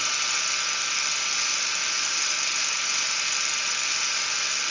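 Steady, unbroken hiss, strongest in the high pitches, with no clear pattern or pauses.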